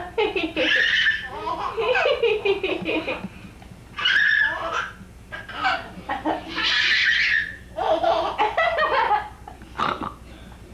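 A baby laughing in a string of bursts, some of them rising to high squeals.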